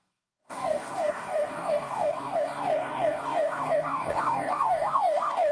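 Ambulance siren in a fast yelp, its pitch sweeping up and down about two to three times a second over a low steady hum. It starts about half a second in after a brief silence.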